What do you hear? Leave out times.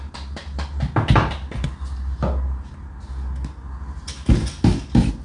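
Indesit IDC8T3 condenser tumble dryer in its cooldown phase: a steady low hum with irregular clicks and knocks in clusters, typical of laundry tumbling in the turning drum.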